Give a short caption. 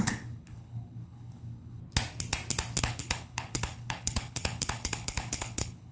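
Plastic Minions Happy Meal toy with an orange hard hat.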